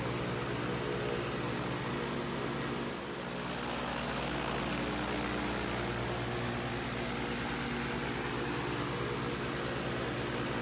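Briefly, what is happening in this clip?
Light aircraft's engine and propeller running steadily on the ground, heard close up.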